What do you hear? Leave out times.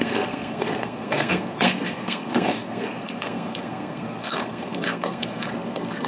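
Takis rolled corn tortilla chip being bitten and chewed with the mouth close to the microphone: irregular sharp crunches.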